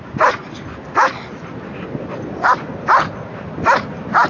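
Black German Shepherd barking: six short, sharp barks, with a pause of about a second and a half after the second one. It is excited barking from a dog held waiting for its ball.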